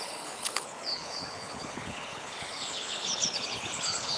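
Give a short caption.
Several small birds singing and chirping over a steady outdoor background hiss.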